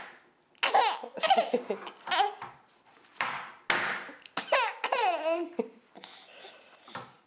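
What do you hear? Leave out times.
A baby of about nine months laughing in repeated bursts of belly laughs and giggles, between sharp hand slaps on a table.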